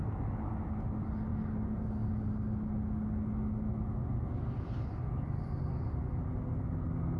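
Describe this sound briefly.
Distant jet aircraft rumbling, a low steady drone that slowly fades.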